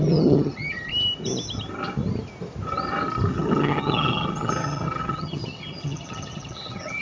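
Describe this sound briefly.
Lions roaring.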